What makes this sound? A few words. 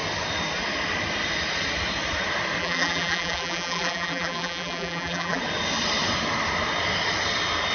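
jet engine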